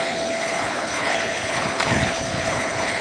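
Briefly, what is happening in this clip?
Vacuum cleaner running over artificial grass, a steady whine over a rushing hiss, with a few short knocks and clicks.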